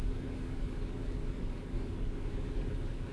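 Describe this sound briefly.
Car driving along: a steady low rumble of road and engine noise with a constant hum running under it.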